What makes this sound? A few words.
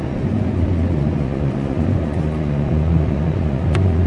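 jet engine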